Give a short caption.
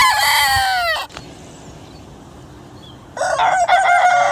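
Roosters crowing one after another.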